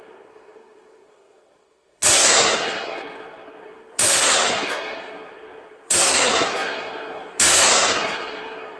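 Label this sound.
rifle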